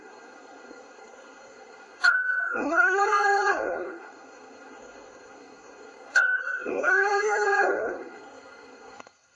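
Two drawn-out "muuu" vocal notes, each sliding up into a steady high pitch and held about a second. Each is preceded by a sharp click and a short high beep.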